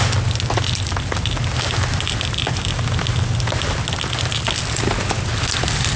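Small kindling fire of birch bark and thin twigs crackling, with irregular sharp pops, as it is just catching.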